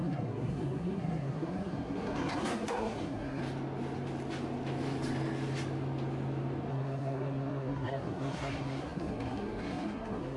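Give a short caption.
Hydraulic elevator car.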